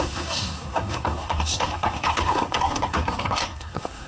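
Handling noise: a run of irregular light clicks and taps with some rustling as the camera is moved about by hand.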